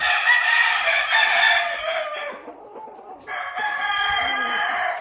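Rooster crowing twice, each crow lasting about two seconds, with a short gap between them.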